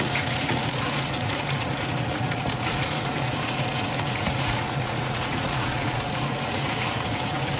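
Meat biryani sizzling steadily in a hot pan while being stirred with a wooden spatula. The sizzle cuts off abruptly near the end.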